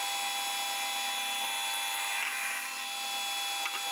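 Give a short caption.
Metal lathe running and turning a bar of round stock, a steady whine over the noise of the cut.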